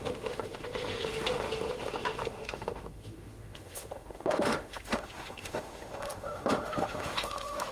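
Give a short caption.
Shelled Manila tamarind arils handled on steel plates.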